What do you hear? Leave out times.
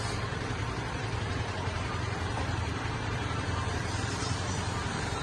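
Tour boat's engine running steadily as it moves along the canal, a low even hum under a constant wash of noise.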